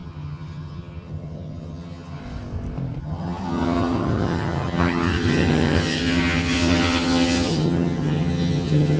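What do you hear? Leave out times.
Dirt bike engine revving hard, its pitch climbing and dropping over and over as the throttle is worked.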